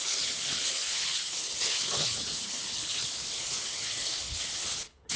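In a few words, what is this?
air sprayer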